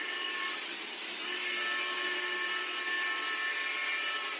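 Lionel RailSounds steam-whistle effect from a toy Junior Mikado 2-8-2 locomotive set: a short blast ending a little under a second in, then a longer blast of about three seconds. Each blast is several steady tones together, over a steady hiss.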